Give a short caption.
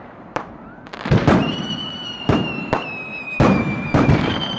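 Fireworks launched and bursting at very close range.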